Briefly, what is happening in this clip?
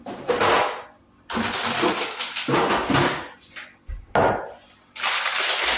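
Kitchen handling noises: a plastic bag of shredded cheese crinkling and rustling in several bouts, with a few knocks and a dull thump between them.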